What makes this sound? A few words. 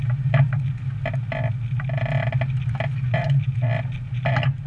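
sailboat rigging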